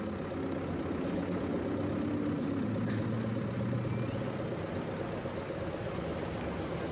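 Vehicle engines running slowly with a steady hum that swells around the middle and again near the end, mixed with the indistinct voices of a crowd on foot.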